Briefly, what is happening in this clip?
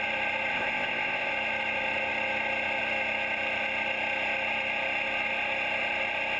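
Suzuki DL650 V-Strom's V-twin engine running at a steady cruise, picked up by a camera mounted on its engine guard. The pitch holds nearly constant throughout, with no gear changes or revving.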